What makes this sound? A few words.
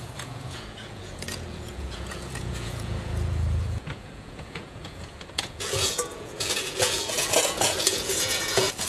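metal bowls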